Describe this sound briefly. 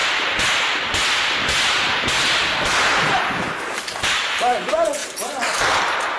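Rifle gunfire in a firefight.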